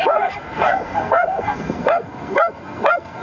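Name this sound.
dog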